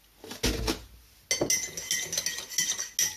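A thump about half a second in, then a metal teaspoon stirring tea in a ceramic mug, clinking repeatedly against the sides with short rings.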